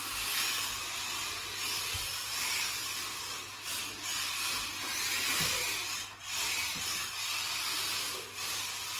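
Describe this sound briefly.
WLToys micro RC drift cars driving and sliding on a mat track: small electric drivetrains whirring and hard drift tyres scrubbing, a hissing noise that rises and falls as they throttle and slide.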